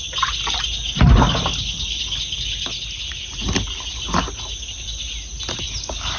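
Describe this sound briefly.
Water sloshing in a cooler as a crappie is lifted out.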